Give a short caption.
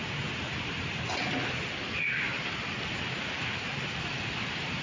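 Heavy rain falling steadily, an even hiss.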